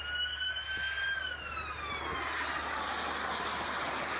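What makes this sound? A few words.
aircraft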